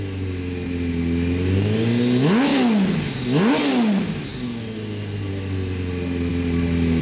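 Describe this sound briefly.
Honda CBR1100XX Blackbird's inline-four engine idling, with about eight quick throttle blips that rise and fall back to idle, in two clusters with a steady idle between them.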